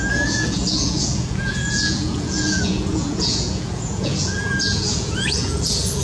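Repeated short, high-pitched animal chirps about twice a second, with short level whistles between them and one quickly rising squeal near the end.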